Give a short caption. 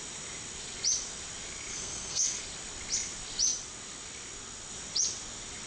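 Outdoor woodland ambience: a steady high-pitched insect drone.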